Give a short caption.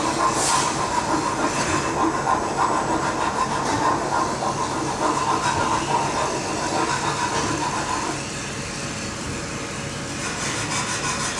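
Robotic laser welding cell at work.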